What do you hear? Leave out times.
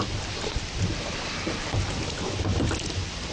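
Kayak paddle strokes in a shallow creek: water splashing and dripping off the blade, over a steady wash of water noise.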